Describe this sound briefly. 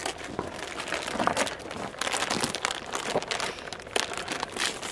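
Foil freeze-dried meal pouch crinkling in the hands as it is handled and opened close to the microphone.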